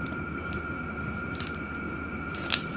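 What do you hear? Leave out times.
Hands handling a small squishy toy car on a cloth surface: faint rubbing and squeezing noises with a handful of light clicks and taps.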